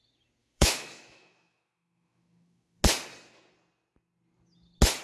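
Browning Buck Mark .22 Long Rifle semi-automatic pistol firing three single shots about two seconds apart, each a sharp crack with a short echo.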